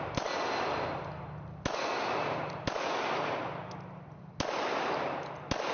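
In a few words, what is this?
pistol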